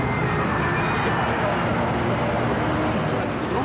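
Steady noise of traffic passing on a busy road, with faint voices in the background.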